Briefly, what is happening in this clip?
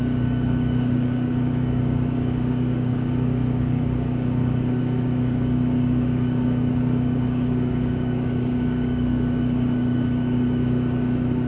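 Rotorway kit helicopter's engine and rotor running steadily, heard from inside the cockpit: an even drone with a strong low hum that holds its pitch.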